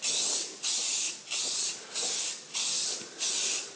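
Aerosol spray can of gloss clear coat hissing in about seven short bursts, each about half a second with brief gaps, as a heavier coat is laid onto a painted fender.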